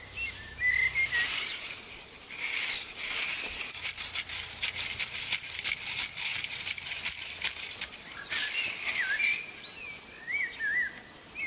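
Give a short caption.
A garden tool scraping and scratching through dry, stony soil in long spells, while songbirds chirp throughout.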